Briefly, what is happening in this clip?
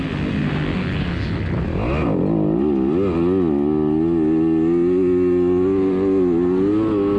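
Motocross motorcycles racing, their engines revving up and dropping back again and again without a break as they ride the track.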